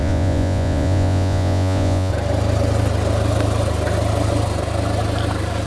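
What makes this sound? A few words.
car engine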